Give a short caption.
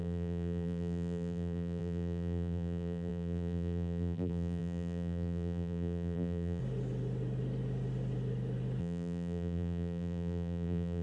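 Car heard from inside the cabin as it rolls to a stop, the road noise fading.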